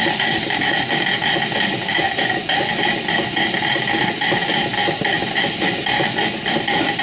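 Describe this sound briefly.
Two small live-steam model engines, a Cyclops hypocycloidal engine and a beam engine, running together on steam: a rapid, continuous light clatter of moving parts and exhaust beats.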